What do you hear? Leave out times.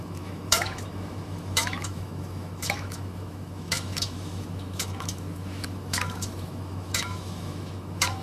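A pastry brush dabbing rum syrup onto a chocolate sponge sheet and dipping into a stainless steel bowl of syrup: scattered light taps and wet dabs at an irregular pace, over a steady low hum.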